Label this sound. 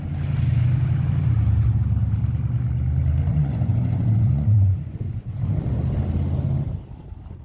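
car engine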